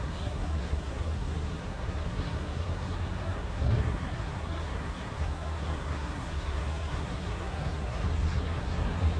Matthesstr., Treptow, Berlin - wind in birches, traffic hum, ambience
corner Beermannstr. / Matthesstr., training venue for dogs, seemingly closed. wind in birch trees, traffic hum. this area will loose ground in favour of the planned A100 motorway.
Sonic exploration of areas affected by the planned federal motorway A100, Berlin.
(SD702, Audio Technica BP4025)
Berlin, Deutschland, European Union, 17 May 2013, 14:55